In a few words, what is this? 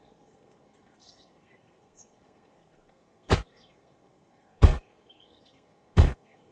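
thump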